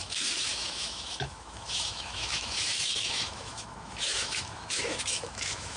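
Footsteps crunching and rustling through dry fallen leaves, an uneven string of crunches with a longer rustle about two and a half seconds in.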